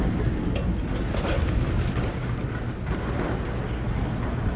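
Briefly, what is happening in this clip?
Demolition excavator breaking concrete off a stairwell tower: a continuous heavy rumble with crunching and crashing of falling concrete debris.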